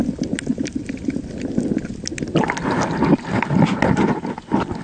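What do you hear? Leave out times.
Water sloshing and gurgling against an action camera underwater, with many small clicks and knocks.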